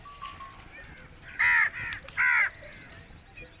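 A crow cawing three times in quick succession, about halfway through.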